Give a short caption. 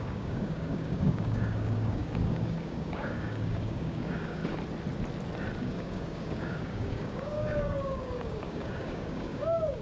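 Steady heavy rain in a thunderstorm.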